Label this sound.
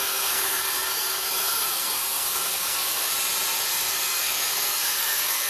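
angle grinder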